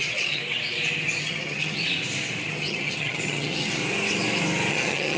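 A flock of budgerigars chattering and chirping continuously. A low drone rises underneath in the last couple of seconds.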